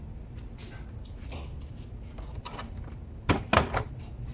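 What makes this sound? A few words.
clicks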